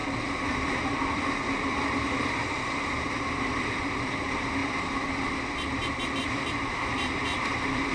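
Kawasaki KLX250SF single-cylinder motorcycle cruising at a steady speed, its engine hum mixed with steady wind rush on the microphone. A few light ticks sound about five and a half seconds in.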